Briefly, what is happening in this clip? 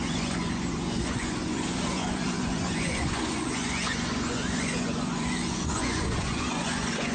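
Radio-controlled 4wd cars running on the track: faint motor whines coming and going over a steady low hum.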